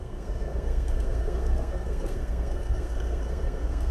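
A rainy fall ambience soundscape playing: a steady, even rain-like noise over a deep low rumble.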